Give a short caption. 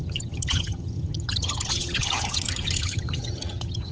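Water splashing and sloshing in irregular bursts.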